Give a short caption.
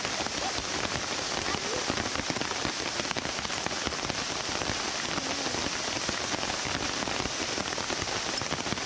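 Steady rain falling, a dense patter of drops hitting nearby surfaces.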